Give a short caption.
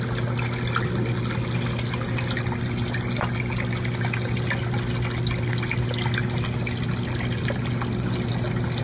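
Water from a Tetra Pond filter fountain trickling and splashing steadily into a turtle pool, over the pump's steady low electric hum, with a few sharper drips now and then.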